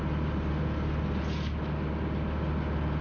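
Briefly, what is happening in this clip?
GM 4-71 supercharged two-stroke diesel ('Screaming Jimmy') running steadily under load, driving a Frick sawmill's large circular saw as it rips a thin slab off a cedar log.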